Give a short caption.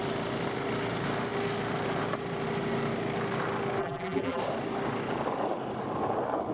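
Skateboard wheels rolling steadily over asphalt, a continuous loud rumble.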